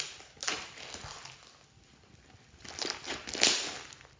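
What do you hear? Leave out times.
Hands squeezing and kneading a large mass of glossy slime mixed with foam beads.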